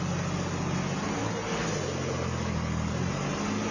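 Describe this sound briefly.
Hattat 260G tractor's diesel engine running hard at high revs.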